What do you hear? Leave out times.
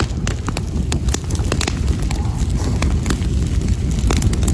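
Wood campfire crackling, with sharp irregular pops and snaps from the burning sticks over a low steady rumble of the flames.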